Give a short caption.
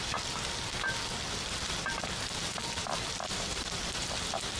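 Goat meat frying in fat on a hot stone.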